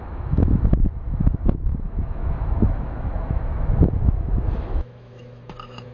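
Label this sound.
wind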